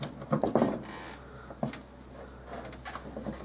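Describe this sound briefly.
Scattered small clicks and scrapes of a Mossberg Maverick 88 shotgun's trigger assembly being worked into the receiver by hand, its small parts slipping out of place.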